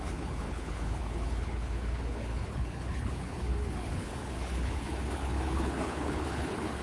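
Steady low outdoor rumble with an even hiss above it, and faint distant voices from about halfway through.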